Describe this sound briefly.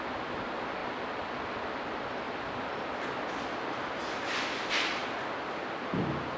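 A steady hiss of background noise, with a few light clinks and knocks from the metal top cap and fittings of a constant-head permeameter mould being handled and fitted.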